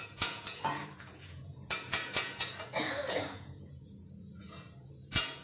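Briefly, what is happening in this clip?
A metal spatula scraping and clinking against a steel kadhai while stirring a wet curry.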